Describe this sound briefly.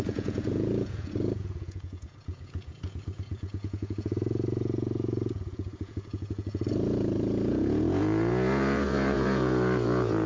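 Kawasaki KLX110R pit bike's small four-stroke single-cylinder engine with a Big Gun EVO full exhaust, ridden hard on a dirt trail, its note rising and falling over and over with the throttle.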